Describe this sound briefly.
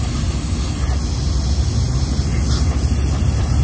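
Aerosol carburetor cleaner sprayed in one long unbroken hiss into the jets and passages of an Edelbrock 650 carburetor.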